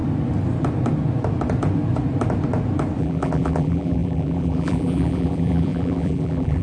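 A quick, uneven run of about a dozen light clicks between about a half and three and a half seconds in, over a steady low hum.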